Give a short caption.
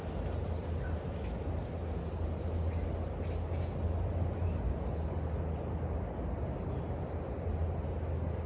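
Garden ambience. A steady low rumble runs under faint, high, evenly pulsing insect chirping.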